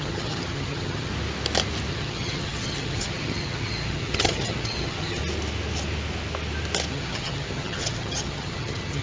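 Wood fire crackling: scattered, irregular sharp pops over a steady low rumble.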